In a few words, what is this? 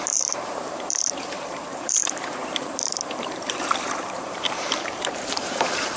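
fishing reel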